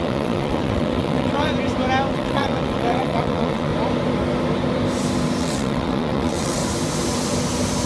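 Steady rumble and electric hum of an InterCity 225 train, a class 91 electric locomotive with Mk4 coaches, with a hiss coming in about five seconds in.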